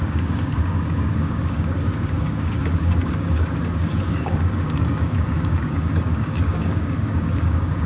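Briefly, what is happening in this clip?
A steady low rumble.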